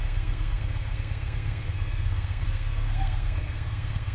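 Engine idling: a low, steady rumble.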